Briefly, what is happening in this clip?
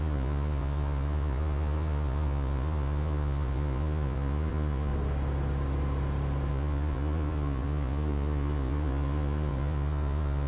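Cessna 172's single piston engine and propeller droning at a steady, unchanging pitch and level in flight, heard from inside the cockpit cabin.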